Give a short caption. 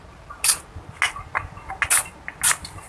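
Irregular clicks and light metallic clinks of a water pump's impeller and parts being handled and fitted by hand onto the pump housing.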